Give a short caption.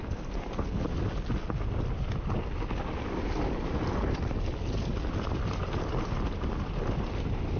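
Steady wind buffeting on the microphone while riding an electric mountain bike, with tyre noise and frequent small knocks and rattles from the bike over rough ground.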